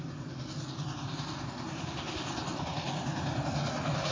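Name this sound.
steam train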